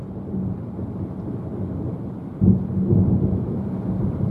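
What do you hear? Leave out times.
Thunder: a low rolling rumble.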